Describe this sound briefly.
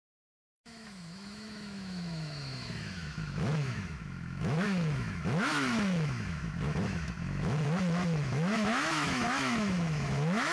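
Yamaha R6 inline-four sport-bike engine breathing through a Toce T Slash slip-on exhaust, revved in repeated quick throttle blips, its pitch rising and falling again and again.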